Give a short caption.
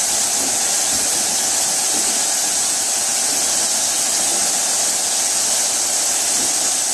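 Paint spray gun hissing steadily as primer is sprayed onto drywall.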